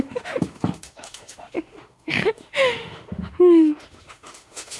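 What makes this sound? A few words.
dog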